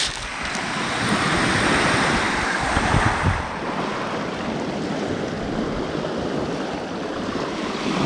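Small waves breaking and washing up a pebble beach, the surf swelling twice, with wind gusting on the microphone.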